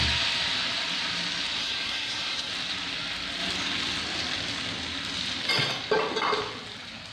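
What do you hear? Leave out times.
Beaten eggs sizzling as they are poured into a hot frying pan, the hiss slowly dying down as the egg sets.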